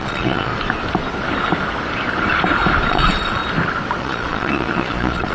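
Water slapping and sloshing against the hull of a small boat, with scattered sharp clicks and knocks throughout.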